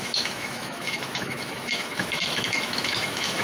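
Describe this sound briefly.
Scattered metallic clicks and clinks of a wrench and loose bolts as small bolts are taken off the cylinder head of a Polaris 500 ATV engine, with a few short runs of quick clicking.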